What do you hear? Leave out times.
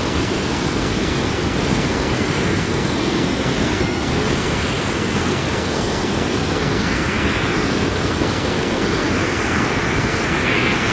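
Steady rushing of a swollen, muddy flash-flood river, a dense, unbroken noise of water pouring past a concrete wall.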